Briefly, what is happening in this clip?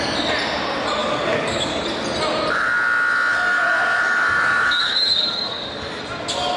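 Basketball bouncing on a hardwood gym floor among many voices, echoing in a large hall.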